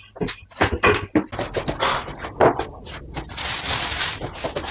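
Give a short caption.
Paint roller on an extension pole being worked up and down a wall with wet matt emulsion: a repeated sticky, crackling hiss with each stroke, broken by a few short pauses.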